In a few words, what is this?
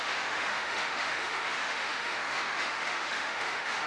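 applause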